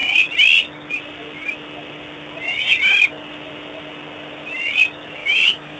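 High-pitched animal calls, heard three times as a pair of short chirping notes about two and a half seconds apart, over a faint steady hum.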